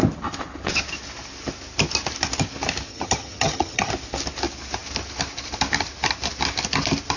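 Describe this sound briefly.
Metal teaspoon stirring coffee in a ceramic mug, clinking and tapping against the side in quick irregular clicks.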